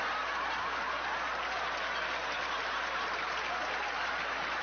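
Large audience laughing and applauding in response to a punchline: a steady, dense wash of laughter and clapping.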